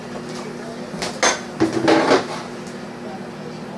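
A few clinks and knocks of kitchenware, such as a measuring cup set down against the pot or counter, clustered between about one and a half and two and a half seconds in, over a faint steady hum.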